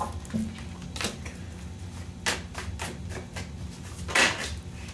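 Tarot cards being handled and laid out: a run of soft clicks and paper rustles, with one louder snap about four and a half seconds in.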